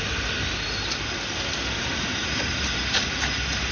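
Steady low rumble and hiss. A few faint, light clicks of wooden chopsticks against a plastic plate as small crayfish are rolled in potato starch, about three seconds in and again near the end.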